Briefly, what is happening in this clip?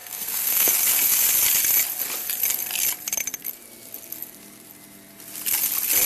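Vacuum cleaner running in repeated back-and-forth strokes.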